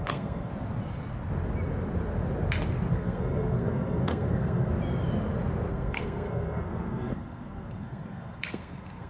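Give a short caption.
Infield ground-ball practice.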